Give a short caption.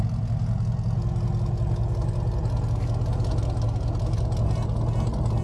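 Chevrolet Camaro SS's 6.2-litre V8 idling steadily, heard close to the exhaust tips, with a deep, even note.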